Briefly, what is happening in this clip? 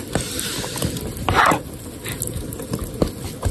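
Metal spoon stirring and scooping thick, wet rice pudding in a camp pot: short squelching scrapes and clicks of the spoon on the pot.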